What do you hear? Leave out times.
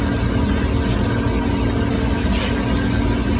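Steady low hum and rumble of an unseen machine or appliance, unchanging throughout, with a few faint clicks.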